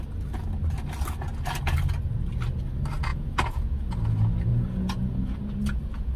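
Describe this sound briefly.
Close-up eating sounds of someone chewing smoked barbecue chicken wings, with scattered sharp clicks and scraping as the foil-lined foam takeout box and food are handled.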